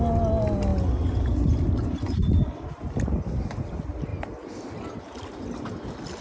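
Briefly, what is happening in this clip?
Outdoor lakeside ambience: wind rumbling on the microphone over lake water lapping against rocks.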